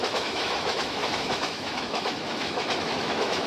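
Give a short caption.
Bangladesh Railway's Mohanagar Godhuli passenger train running along the track, a loud, steady noise of wheels on rails.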